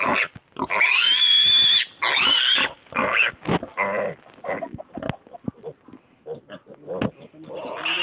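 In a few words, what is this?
pig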